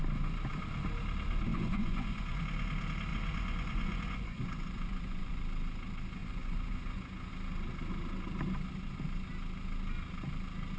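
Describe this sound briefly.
Land Rover Defender 110 engine running low and steady as the truck crawls down rock steps, heard from a roof-mounted camera, with occasional knocks and thumps as it comes down over the rock.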